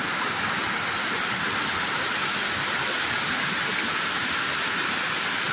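Waterfall in full flow, white water pouring over rocks in a steady, even rush.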